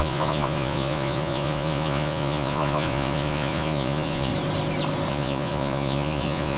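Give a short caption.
Vorwerk chickens in a pen making faint clucks, with many short, high, falling chirps throughout. A steady low hum runs underneath.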